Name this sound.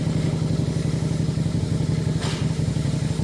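steam locomotive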